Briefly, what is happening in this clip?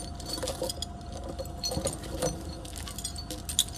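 Steel chain clinking and rattling in short irregular bursts as it is wrapped around the base of a wooden fence post and hooked up.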